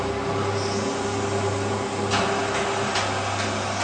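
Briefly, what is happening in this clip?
Philco Ford WE952 front-loading washing machine running its wash, the drum turning the laundry: a steady low motor hum under a wash of noise, with irregular knocks as the wet load tumbles inside the drum.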